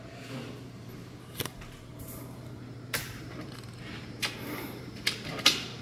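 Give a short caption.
A steady low hum with six sharp clicks or taps scattered through it, irregularly spaced.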